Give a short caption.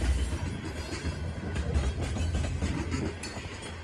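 Freight train's empty grain hopper cars rolling past, wheels clacking over the rail joints with a steady rumble and scattered knocks.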